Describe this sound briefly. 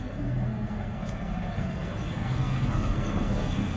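Scissors snipping leaves and stems, about a dozen sharp clicks scattered through, over a steady low rumble and indistinct voices in the background.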